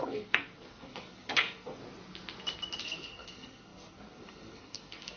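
Billiard balls clicking on a keglebillard table: two sharp knocks of cue and balls about half a second and a second in, followed by a run of lighter clicks as the balls collide and roll.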